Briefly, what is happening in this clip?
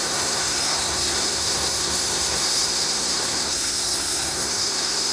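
Esky Belt CP 450-size electric RC helicopter flying low with Align carbon main blades: a steady high motor-and-gear whine over the rotor hum.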